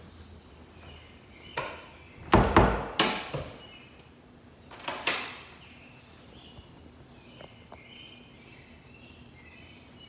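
A wooden kitchen cabinet door knocking and thudding shut: a cluster of sharp knocks about one and a half seconds in, then two more a few seconds later. Faint short high chirps repeat in the background.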